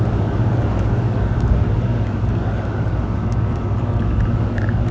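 Steady low mechanical hum over outdoor background noise, with a few faint clicks.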